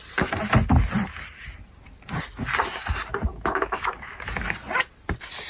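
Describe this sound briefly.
A paperback picture book being handled and its pages turned: irregular paper rustling and rubbing with a few soft knocks.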